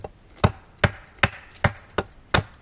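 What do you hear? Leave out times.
Hatchet chopping at a wooden branch held against a log stump.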